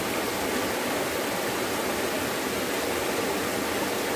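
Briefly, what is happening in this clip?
Steady rushing of a small forest stream, an even hiss of flowing water with no breaks.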